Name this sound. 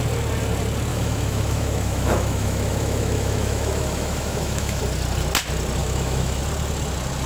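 forklift engine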